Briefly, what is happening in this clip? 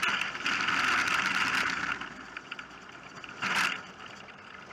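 Engineless soapbox cart running downhill on asphalt.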